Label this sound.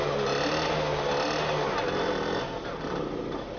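moped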